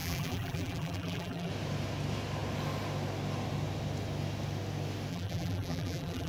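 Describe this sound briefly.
A steady low mechanical hum with a slight regular pulsing in it.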